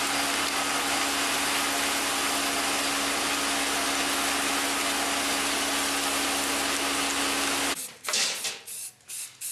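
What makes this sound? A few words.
spray can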